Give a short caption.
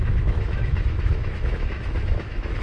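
Steady, rumbling wind and rolling noise from an electric scooter ride over rough off-road ground.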